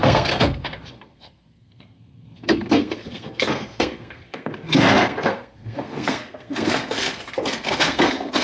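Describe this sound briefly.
Rummaging through kitchen drawers: repeated wooden knocks and thunks, with small hard objects clattering and rattling.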